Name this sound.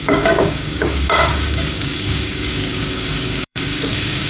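stirring spoon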